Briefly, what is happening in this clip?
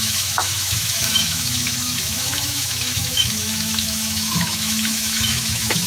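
Flour-dredged milkfish (bangus) intestines frying in hot cooking oil in a wok.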